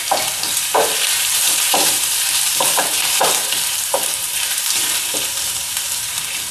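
Chopped garlic and ginger sizzling in hot oil in a nonstick frying pan, stirred with a wooden spatula. The spatula scrapes the pan in short strokes less than a second apart, which stop about four and a half seconds in, leaving the sizzle.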